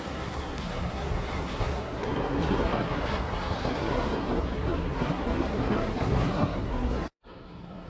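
Sea waves washing and splashing against concrete breakwater blocks, with wind buffeting the microphone. The sound cuts out suddenly about seven and a half seconds in and comes back quieter.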